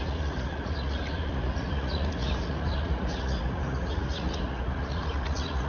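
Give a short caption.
Outdoor street ambience: birds chirping, with walking footsteps over a low, steady rumble of distant traffic.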